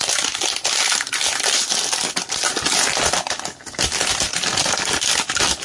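Clear plastic packaging sleeve crinkling and rustling as it is handled and pulled off a croc-pattern binder divider. The crackling is continuous, with a brief lull about three and a half seconds in.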